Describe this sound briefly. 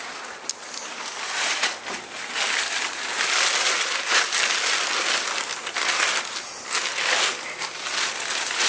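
Thin black plastic trash bags being pulled open and handled by hand.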